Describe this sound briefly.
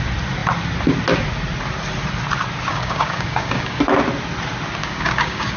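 Handling noises: a few scattered knocks and clicks as a plastic hair clipper and its accessories are set down on a wooden table and a molded pulp packaging tray is lifted out.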